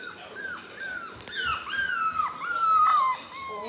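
A four-week-old Labrador puppy whining: a run of short cries that each fall in pitch, coming one after another and growing longer and louder, loudest about three seconds in.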